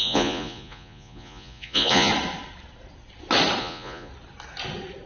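Badminton rackets striking a shuttlecock during a doubles rally: about five sharp smacks, spaced roughly one to one and a half seconds apart, each ringing on in the echo of a large hall.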